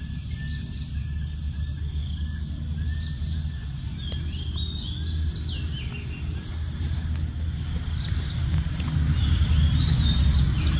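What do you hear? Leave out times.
Rural outdoor ambience.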